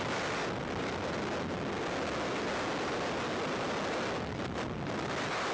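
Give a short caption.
Freefall wind rushing over a skydiver's camera microphone.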